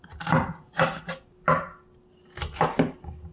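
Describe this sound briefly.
Kitchen knife chopping on a wooden cutting board: a broad cleaver-style knife slicing red bell pepper and cutting carrot into thin strips.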